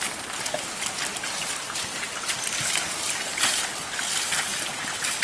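Muddy water sloshing and splashing as a pair of bullocks drag a wooden plough through a flooded rice paddy, puddling it for transplanting. There are many small irregular splashes from hooves and ploughshare over a steady wash of moving water.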